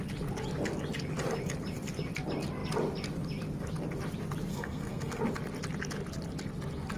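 Pig eating noodles close up: a steady run of quick wet chewing and smacking clicks, with a few short louder grunts.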